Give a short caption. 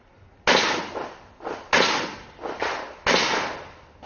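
Revolver shots in a competition string.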